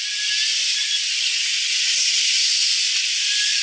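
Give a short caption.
Steam locomotive venting steam.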